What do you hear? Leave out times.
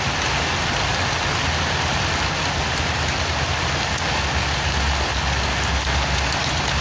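Steady rainfall with scattered sharp drip ticks. A low rumble runs underneath and swells now and then.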